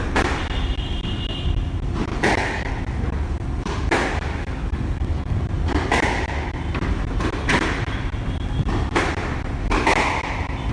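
Squash rally: the ball cracks sharply off racquets and the court walls about every second or two, each hit ringing briefly in the enclosed court.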